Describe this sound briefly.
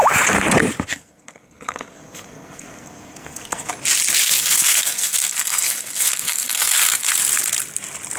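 Crinkling and rustling close to the microphone, coming in bursts.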